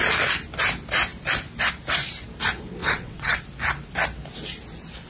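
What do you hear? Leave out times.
Medium-grit hand nail file rasping along the side of a cured 3D-gel nail on a tip. It starts with a quick run of short strokes.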